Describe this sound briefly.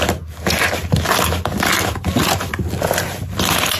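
Hands pressing, squeezing and pulling thick slime in a plastic tub: a quick, uneven run of sticky pops, crackles and tearing sounds.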